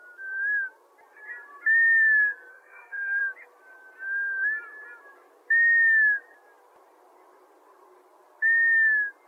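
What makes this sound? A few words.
black scoter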